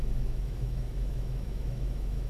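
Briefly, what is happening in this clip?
Steady low rumble of a car heard from inside the cabin while it idles and creeps in traffic.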